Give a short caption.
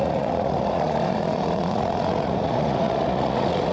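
Small engines of several racing lawn mowers running together at speed, a loud, steady drone inside a large indoor arena.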